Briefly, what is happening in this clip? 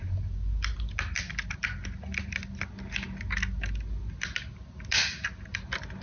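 Small diecast metal toy cars clicking and clattering against each other as they are handled in a box.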